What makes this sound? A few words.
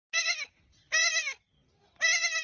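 panda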